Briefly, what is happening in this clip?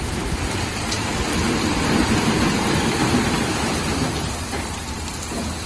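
Ryko Select-A-Wash rollover car wash at work: red cloth wrap-around brushes spin and flap against a pickup truck amid water spray and machine running noise.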